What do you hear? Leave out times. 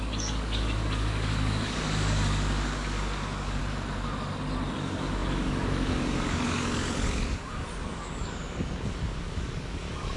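Road traffic passing: motor vehicles, a motorcycle among them, drive by one after another, the engine and tyre noise swelling and fading in several waves, with a few faint bird chirps.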